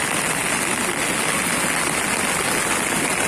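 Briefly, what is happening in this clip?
Steady rain falling, with scattered close raindrop ticks, over the rush of a swollen, fast-flowing flooded river.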